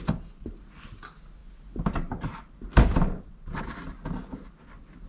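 A screwdriver prying the tab of a plastic push-rivet clip under a car's rear bumper: a string of plastic clicks and knocks, the loudest a sharp knock about three seconds in.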